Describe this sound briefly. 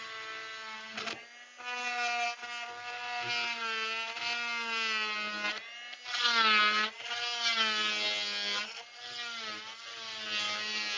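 Oscillating multi-tool cutting into wood, a pitched buzz that wavers up and down as the blade is pushed in and eased off, with a few short breaks.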